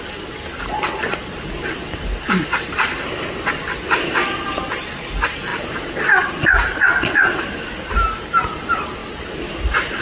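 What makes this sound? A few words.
turkey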